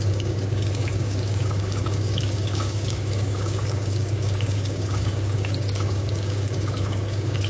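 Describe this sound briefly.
Sliced garlic frying in hot oil in a wok: many small crackles and pops over a steady low hum.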